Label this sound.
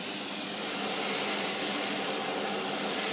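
slitting machine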